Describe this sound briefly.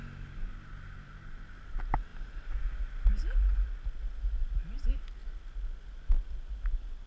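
Walking sounds from a body-worn camera.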